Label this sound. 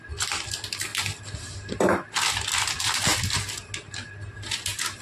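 plastic packaging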